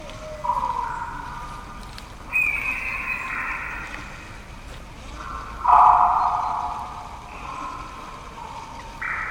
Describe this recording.
Wind to play ... please turn the handle gently ... thank you the Fairy Queen ... and thats what you get ... Alnwick Gardens ... part of the Garden of Fairy Tales feature ... open lavalier mics clipped to a sandwich box ... background noise ... some gentle winding can heard in the background ...